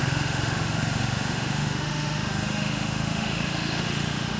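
A motor engine running steadily at a low pitch with an even pulse, easing off slightly. A faint short chirp about three-quarters of the way through.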